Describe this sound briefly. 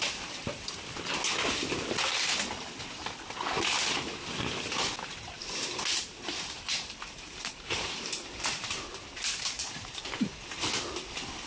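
Irregular rustling and crackling of people pushing on foot through undergrowth, leaves and twigs.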